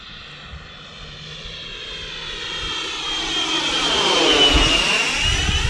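Black Widow F-18 RC jet's 90 mm electric ducted fan flying past: the whine grows louder, peaks about five seconds in, then drops in pitch and fades as the jet goes away.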